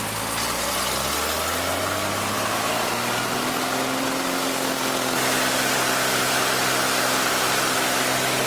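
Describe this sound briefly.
Single-engine light aircraft's piston engine and propeller, heard from inside the cabin.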